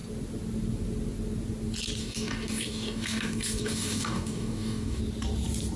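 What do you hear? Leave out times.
Soft crackling and squishing of glossy slime and a plastic piping bag being pressed into it by hand in a glass bowl.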